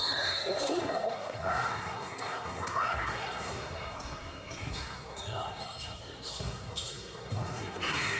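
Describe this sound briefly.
Basketball bouncing on a hardwood gym court among indistinct voices of players and spectators, echoing in a large hall.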